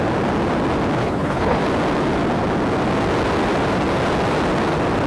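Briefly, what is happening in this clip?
Loud, steady rush of wind and flight noise picked up by an action camera riding on an EasyStar RC model plane in flight, an even noise with no distinct motor whine or changes.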